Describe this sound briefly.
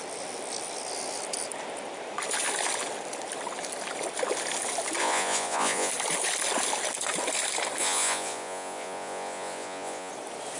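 Steady flow of a shallow river.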